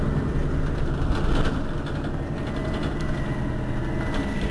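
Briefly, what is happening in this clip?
Mercedes-Benz Citaro city bus engine idling steadily while the bus stands at a stop, with a few sharp clicks over it.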